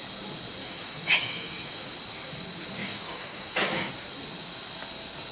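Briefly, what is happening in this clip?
Night chorus of crickets trilling steadily at two high pitches, one of them pulsing fast.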